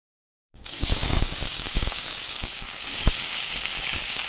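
Silence, then about a second in, raw mango slices start sizzling loudly in hot mustard oil in a kadhai: a steady hiss with a few soft knocks among it.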